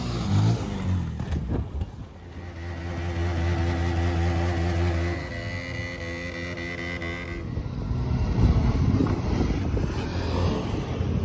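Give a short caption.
Sport motorcycle engines revving and accelerating as riders pull wheelies. The sound changes abruptly a few times as separate short clips are joined.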